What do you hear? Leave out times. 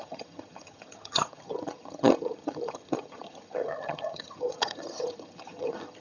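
Close-miked eating sounds: steady chewing of rice and dal with wet mouth clicks and smacks, broken by sharp crunches of crisp papad.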